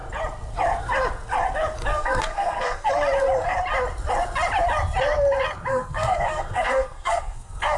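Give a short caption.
A pack of beagles baying in full cry on a rabbit's scent trail: many overlapping bawls and short barks.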